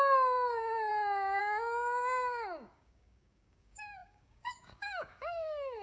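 Husky-type puppy howling: one long "awoo" of about three seconds that sags slightly in pitch and falls away at the end. After a short pause come a few brief high calls, then another howl begins near the end.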